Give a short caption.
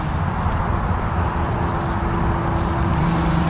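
Outdoor ambience.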